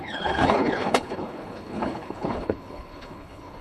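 Rock-filled plastic barrel being hauled up a rocky pit on ropes, scraping and knocking against the rock walls, with a sharp knock about a second in.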